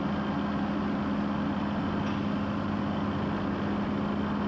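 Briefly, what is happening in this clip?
John Deere 6930 tractor's six-cylinder diesel engine running steadily under load while pulling a cultivator.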